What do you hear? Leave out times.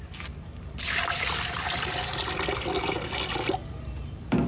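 Rice being rinsed in an aluminium pot at a steel sink: cloudy rinse water poured off into the drain in several stretches, and hands swishing and rubbing the grains in water. A few sharp knocks of the pot against the sink.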